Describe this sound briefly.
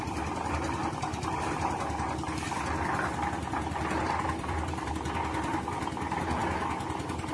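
Engine-driven drum concrete mixer running steadily as gravel and cement are tipped into the turning drum, with a few short knocks.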